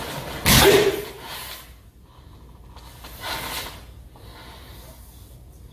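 A single loud kiai shout from a karate practitioner about half a second in, the short sharp yell that marks a focused strike in a kata. It is followed by a softer rush of air a few seconds later.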